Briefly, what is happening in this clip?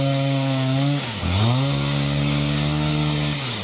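Husqvarna 395XP two-stroke chainsaw ripping lengthwise along a sengon log.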